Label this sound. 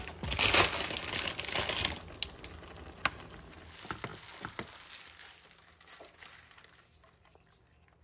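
cracker packet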